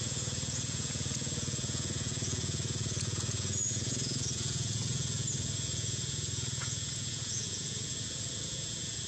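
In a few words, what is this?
traffic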